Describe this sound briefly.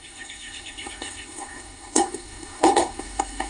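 Stirring crumbly flour-and-ghee dough in a stainless-steel kadai: scattered scrapes and clicks against the pan.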